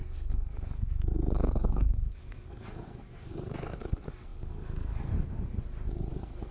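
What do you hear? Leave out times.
Domestic cat purring.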